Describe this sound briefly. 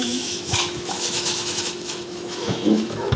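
Sounds of eating and drinking at a table: chewing and sipping from foam cups, with light knocks and rustles of cups and takeout containers, over a steady low hum.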